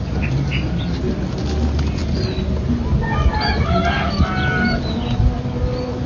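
A burst of high chirping animal calls, several overlapping, from about three to four and a half seconds in, over a faint steady background.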